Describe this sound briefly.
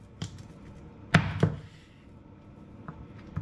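Black Dragon butcher's cleaver chopping through pork rib bones onto a plastic cutting board.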